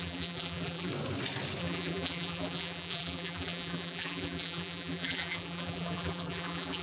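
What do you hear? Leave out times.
Tainan rice cakes and eggs frying in oil on a flat-top griddle: a steady, dense crackling sizzle.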